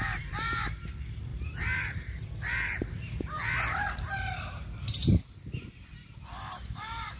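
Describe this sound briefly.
Harsh bird caws: about seven short calls, some in pairs, over a steady low rumble.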